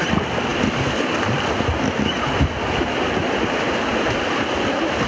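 Loud, steady rush of whitewater around a paddle raft running a Class IV rapid.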